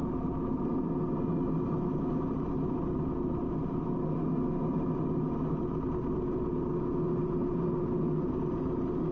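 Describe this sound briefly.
Harley-Davidson touring motorcycle's V-twin engine running steadily at highway cruising speed, a constant drone under the rush of wind and road noise, with no change in revs.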